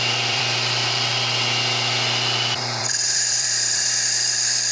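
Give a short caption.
Metal lathe running under power while a boring bar bores out the inside of a pipe bushing held in the chuck: a steady motor hum and whine with cutting noise.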